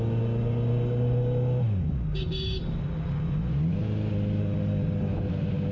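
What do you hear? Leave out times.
Motorcycle engine running steadily under way, heard from the rider's seat.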